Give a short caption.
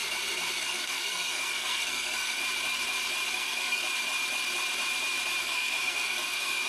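Starter motor cranking a 2013 Peace Sport 49cc scooter's 139QMB engine, cutting in abruptly and spinning steadily with a high whine. The engine does not catch, as the scooter has no spark.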